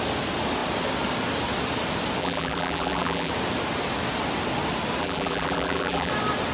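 Steady rushing of water with the echoing din of a large indoor pool hall: water-park background noise from pools and water features.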